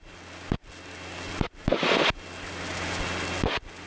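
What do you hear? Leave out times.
Steady drone of a Cessna 150's four-cylinder Continental O-200 engine and propeller in flight, heard in the cabin.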